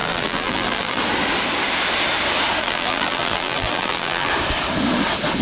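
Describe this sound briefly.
Stihl RB 400 gas pressure washer running while its wand sprays water up onto a house's soffit: a steady hiss of spray over the engine.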